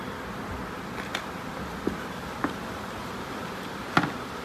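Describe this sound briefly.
Honey bee swarm buzzing steadily around a bucket.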